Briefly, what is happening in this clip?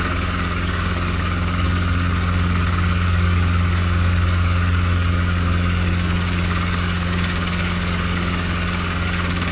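Small helicopter's engine and rotor heard from inside the bubble cockpit while hovering low.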